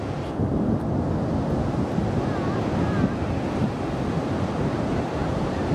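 Steady wind noise buffeting the microphone over the wash of sea surf.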